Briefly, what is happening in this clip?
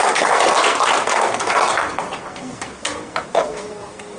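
Small audience of students applauding.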